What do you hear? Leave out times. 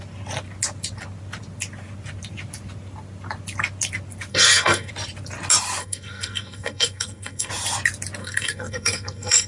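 Metal fork and spoon clicking and scraping against ceramic plates as two people eat, in irregular sharp clinks, a few of them louder.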